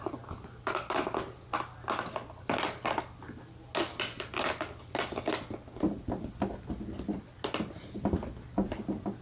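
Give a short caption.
Fluffy slime being squeezed and kneaded by hand in a plastic bowl, making an irregular run of wet squishes, crackles and small pops.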